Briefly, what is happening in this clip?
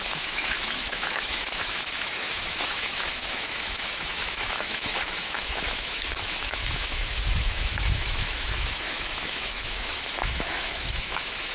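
Steady rain falling, with many individual drops ticking close by over an even hiss.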